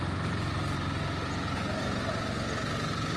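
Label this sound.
truck engine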